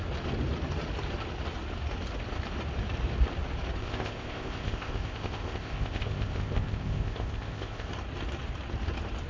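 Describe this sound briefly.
Steady rain falling during a thunderstorm.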